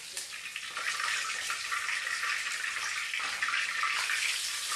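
Hot cooking oil sizzling steadily around whole fish deep-frying in a wok, with small crackles, getting louder about a second in.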